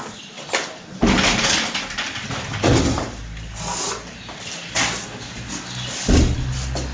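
Large wooden door being swung open and shifted, with several heavy knocks and thuds, the loudest two near the end.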